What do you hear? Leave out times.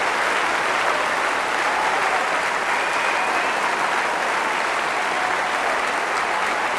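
Opera house audience applauding steadily in an ovation for a curtain call.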